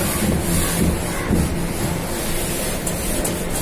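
A cloth wiping chalk off a blackboard: a dry rubbing hiss in repeated strokes. A few light knocks come near the end.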